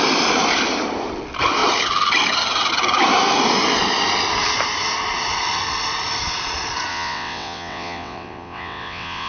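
1/5-scale electric RC monster truck with a Castle Creations Mamba Monster 2200kv brushless motor driving hard on asphalt, only one of its two motors working: a high motor and gear whine over tyre scrub. It dips briefly just under one and a half seconds in, fades as the truck draws away, and grows again near the end.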